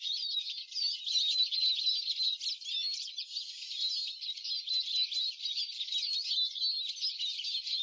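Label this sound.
bird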